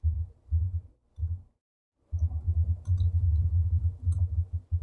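Typing on a computer keyboard, heard mostly as dull low thumps with a few faint sharp key clicks. A few short bursts come first, then steadier typing from about two seconds in.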